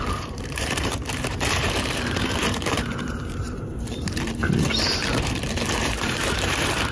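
Clear plastic bag crinkling and crackling as it is handled and opened, with irregular sharp crackles.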